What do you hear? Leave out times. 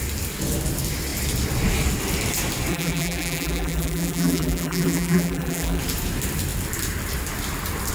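Heavy rain pouring onto wet pavement: a steady hiss with scattered close drip ticks.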